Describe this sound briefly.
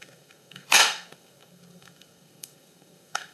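Plastic housing of a Braun HC5050 hair clipper snapping shut as the top cover is pressed into place.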